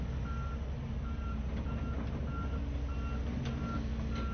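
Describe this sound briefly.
Heavy diesel engine of a Volvo crawler excavator running steadily under load while it digs and swings.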